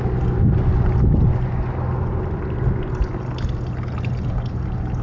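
Water lapping and sloshing against a kayak hull, with two louder sloshes about a second and nearly one and a half seconds in, over a low wind rumble and a steady low hum.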